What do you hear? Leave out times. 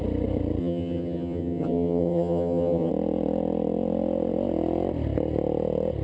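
1998 Yamaha YZ400F's four-stroke single-cylinder engine running under way on a dirt trail, its pitch rising and falling with the throttle. Scattered knocks and clatter come from the bike over the bumps.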